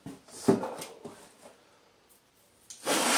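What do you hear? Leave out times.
Cardboard box and foam packing handled by hand.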